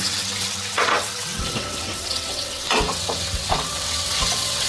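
Chopped onions sizzling in hot oil with tempered mustard and cumin seeds in a nonstick kadai, the first stage of frying the masala. The onions are stirred, and utensils scrape and knock against the pan, loudest about a second in and again near three seconds.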